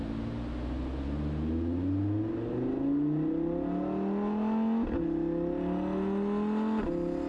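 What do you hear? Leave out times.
Audi R8 V10 Plus's 5.2-litre V10 on its factory Audi sports exhaust, first free-revved in three sharp blips with a lull between them.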